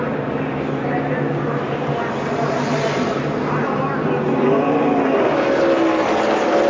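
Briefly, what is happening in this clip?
NASCAR Sprint Cup stock cars' V8 engines running on pit road, the pitch gliding up and down as cars pass and accelerate.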